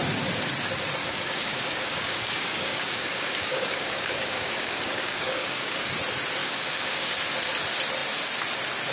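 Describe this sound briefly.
Heavy tropical downpour: a steady, even hiss of rain falling on dense jungle foliage and a paved road.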